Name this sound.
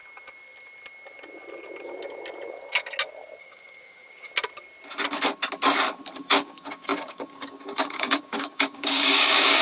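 cordless drill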